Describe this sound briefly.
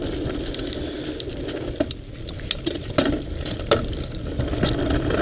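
Mountain bike rolling over a rough dirt trail, heard from a camera mounted on the bike: a steady rumble of tyres and wind on the microphone, with frequent sharp clicks and rattles from the bike jolting.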